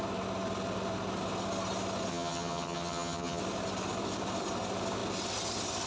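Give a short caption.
Homemade engine-driven circular log saw (srekel) running steadily, its blade ripping lengthwise through a mahogany log with a harsh rasping hiss.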